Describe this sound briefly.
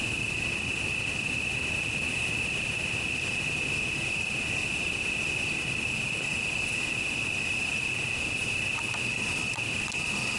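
Crickets trilling in one steady, unbroken high note.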